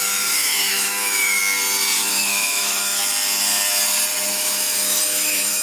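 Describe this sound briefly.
Small benchtop table saw running with a steady whine.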